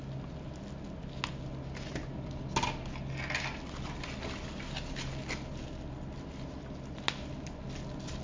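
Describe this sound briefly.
Bubble-wrap and foil bubble packaging crinkling and rustling as wrapped metal parts are handled and unwrapped, with a few sharp clicks. A steady low hum runs underneath.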